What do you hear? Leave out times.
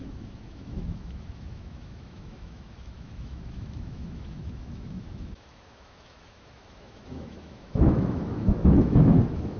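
Thunder rumbling over rain.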